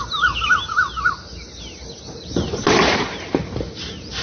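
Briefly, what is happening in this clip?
Birds calling with a string of short falling chirps and a warbling run of notes.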